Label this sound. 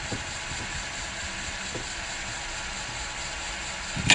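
lathe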